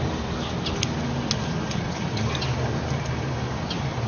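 Outdoor ambience: a steady low hum with a few short, high chirps scattered through it.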